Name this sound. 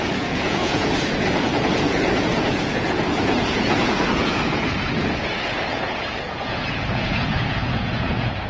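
train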